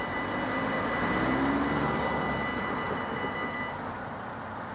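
Level crossing warning bells ringing as the barriers lift, stopping about four seconds in once the barriers are fully up. Cars drive across the crossing, one engine pulling away with a rising note.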